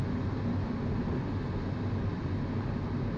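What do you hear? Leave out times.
Steady drone of a tow plane's engine heard from inside a glider cockpit on aerotow, over a constant rush of air around the canopy.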